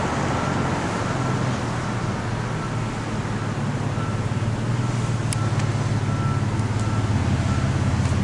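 Steady low hum of a car's engine and road noise heard from inside the cabin, with a single click near the end.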